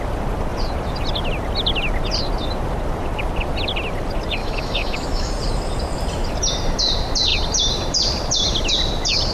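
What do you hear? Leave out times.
Small songbirds calling and singing: scattered short high chirps.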